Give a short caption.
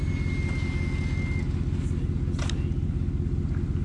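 Steady low rumble of a pickup truck towing a bass boat on its trailer, heard from the boat.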